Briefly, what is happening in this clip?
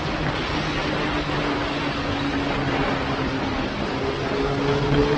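Yamaha FZ6 inline-four motorcycle engine running at cruising speed under heavy wind rush on the camera.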